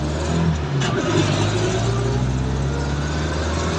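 Jeepney engine running, heard from inside the passenger cabin over a steady rushing road noise; its pitch shifts about a second in, then holds steady.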